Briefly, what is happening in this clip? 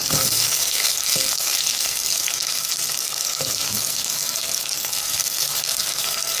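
Minced garlic sizzling in hot oil in a stainless steel pot, stirred with a spatula that knocks and scrapes against the pot now and then.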